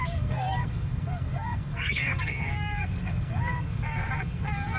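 A young rhesus macaque giving a rapid series of short, high-pitched coo calls, each rising and falling in pitch, about two a second, with one louder, harsher call about two seconds in.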